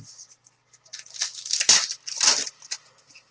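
Foil wrapper of a trading-card pack being torn open and crinkled, in a series of rough tearing strokes, the loudest about one and a half seconds in.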